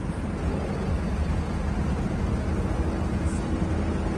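Tow truck engine running with a steady low hum. A faint steady whine joins it about two and a half seconds in.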